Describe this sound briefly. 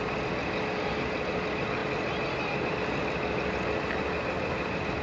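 Large Irizar coach idling while parked, a steady engine hum with a constant tone running over it.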